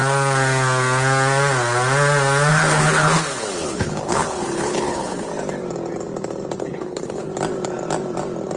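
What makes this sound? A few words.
chainsaw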